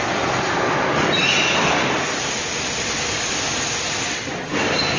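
Chain link fence machine running, its belt-driven flywheel and chain drive making a steady metallic clatter, with a brief high squeal about one and a half seconds in and a short lull near the end.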